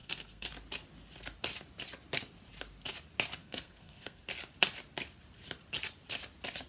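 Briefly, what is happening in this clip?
A deck of oracle cards being shuffled by hand.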